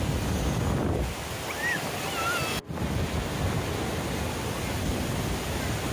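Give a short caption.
Sea surf.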